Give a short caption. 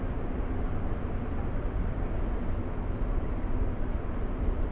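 A steady, loud low rumble with a faint constant hum running under it and no distinct events.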